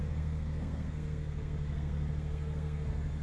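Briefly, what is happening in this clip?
Boom-mounted shotcrete sprayer running while spraying concrete onto mesh: a steady machine drone with a constant hum and an even hiss.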